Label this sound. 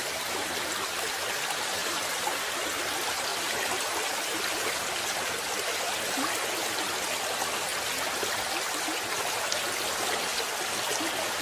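running water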